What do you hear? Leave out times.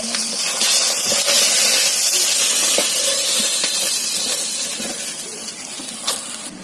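Fish steaks frying in hot oil in a kadai (wok), a steady hiss of sizzling as the pieces are lifted out.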